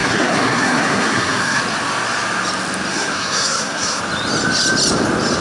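Adelaide Metro 4000-class electric train pulling away into the distance: a steady low rumble with a faint whine.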